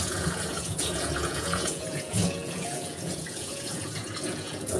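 Kitchen tap running into a stainless steel sink while tofu cubes are rinsed by hand in a plastic tub, the water surging and splashing unevenly as the tub is moved under the stream.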